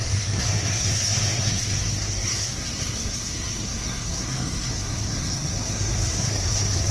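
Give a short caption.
Several BNSF diesel-electric freight locomotives passing close by.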